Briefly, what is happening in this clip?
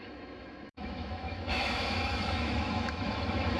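Train running on the rails with a steady rumble.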